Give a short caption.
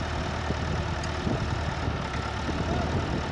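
An engine idling.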